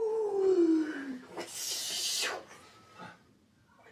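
A dog's drawn-out howl that falls steadily in pitch and fades out about one and a half seconds in. A short hissing rustle follows around the middle.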